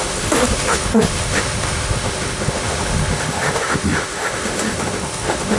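Domestic ducks quacking in a few short calls, the loudest about a second in, with fainter quacks later on.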